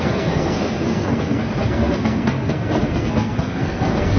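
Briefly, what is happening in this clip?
Double-stack intermodal container cars of a freight train passing at speed: a steady rumble and clatter of steel wheels on the rails.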